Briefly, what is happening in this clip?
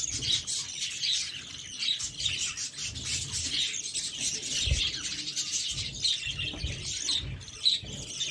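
A brood of yellow parrot chicks chirping rapidly and constantly in high calls, the food-begging calls of nestlings as one chick feeds another. Occasional soft low bumps come from the chicks moving in the nest.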